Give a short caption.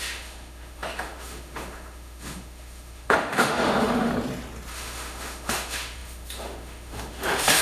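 Handling noise from clamped white ash boards and steel C-clamps on a workbench.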